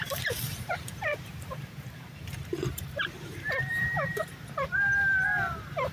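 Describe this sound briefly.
Grey francolin giving soft calls: a string of short, quick chirps that fall in pitch.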